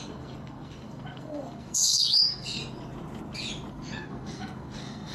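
Parrots calling: one loud, harsh squawk about two seconds in, with shorter, softer chirps and whistles before and after it.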